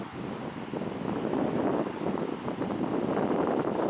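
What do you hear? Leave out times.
Wind gusting across the microphone.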